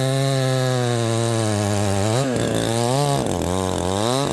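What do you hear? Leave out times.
Small gas chainsaw cutting into a log lying under compression.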